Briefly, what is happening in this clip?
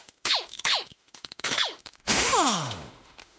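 Pneumatic impact wrench zipping out the bolts of the belt tensioner and idler pulley, run in about six short bursts.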